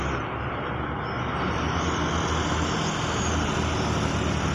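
Tata 12-wheeler goods truck's diesel engine pulling up the road toward the microphone, growing slowly louder.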